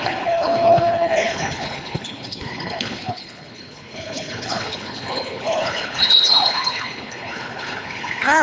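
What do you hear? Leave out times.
Basketball game on a hardwood gym floor: the ball dribbling, a couple of brief high sneaker squeaks, and players and spectators calling out across the large hall.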